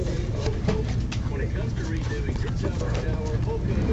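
Baseball trading cards being shuffled and flipped by hand: many small, irregular ticks and slides of card stock against card, over a low hum.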